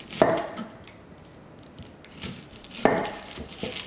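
Chef's knife cutting and peeling an onion on a wooden cutting board: two sharper knocks of the blade on the board, one near the start and one about three seconds later, with the light crackle of dry onion skin in between.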